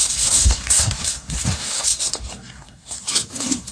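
Aluminium foil crinkling and rustling as a foil-wrapped diffuser plate is handled and lowered into a charcoal kettle grill, with small knocks as it is set in place. It is loudest for the first two seconds or so, then quieter.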